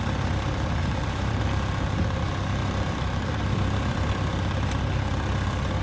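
The ketch's inboard engine running steadily as the boat motors with its sails still furled, a constant low hum.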